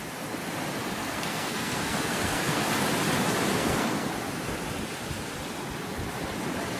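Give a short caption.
Field recording of ocean waves washing in and out on a beach.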